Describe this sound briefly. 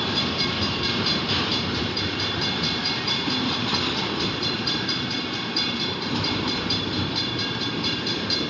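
Double-stack intermodal well cars of a freight train rolling past at close range: a steady rumble and rattle of wheels on the rails, with thin steady high tones riding over it.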